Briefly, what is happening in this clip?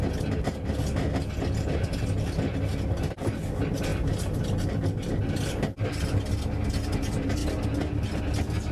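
Steady rumble of a towed cart travelling along a paved road, heard from inside the enclosed cart.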